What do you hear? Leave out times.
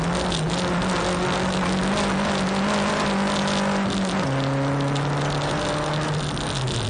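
Renault Clio 1.8 16v four-cylinder engine pulling hard under full throttle, heard inside the stripped cabin, its pitch held high.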